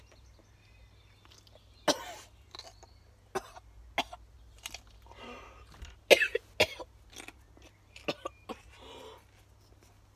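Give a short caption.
A boy coughing in sharp, irregular fits.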